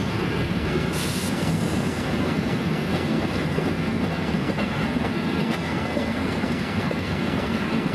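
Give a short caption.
Freight train's covered box wagons rolling past, a steady rumble of steel wheels on the rails.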